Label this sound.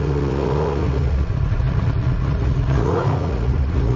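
motorcycle engine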